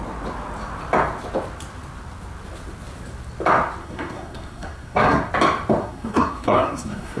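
Scattered light metal clinks and knocks as a steel rear bumper and its mounting bolts are worked against a Jeep's frame by hand, with single knocks early on and a quick run of about six in the second half.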